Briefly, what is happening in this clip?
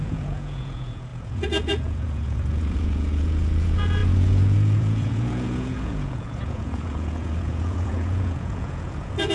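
Small car driving on a rural road, heard from a camera mounted low on its body: engine hum with tyre and wind noise, the engine note rising and falling.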